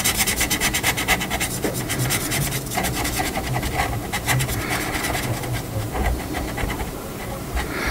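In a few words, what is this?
felt-tip pen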